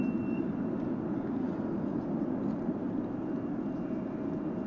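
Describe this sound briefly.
Jet airliner engine noise.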